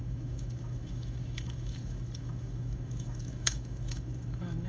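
Soft wet squishing and faint ticks of fingers tearing cooked chicken meat into strips, over a steady low hum, with one sharp click a little past the middle.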